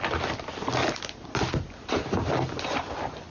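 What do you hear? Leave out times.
A zipper pulled in several short rasping runs, with rustling and handling noise, as a zippered project bag is opened and gone through.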